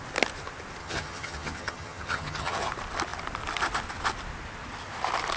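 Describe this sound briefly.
An MRE pouch of roasted corn kernels being torn open and handled.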